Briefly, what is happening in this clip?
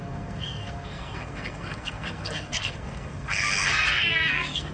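Black-headed gulls calling on the water.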